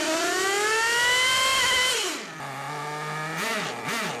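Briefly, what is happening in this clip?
Team Infinity nitro engine of an RC monster truck revving hard on a stand: long climbs to high rpm and full throttle, a burst of quick throttle blips, and spells of idle between them.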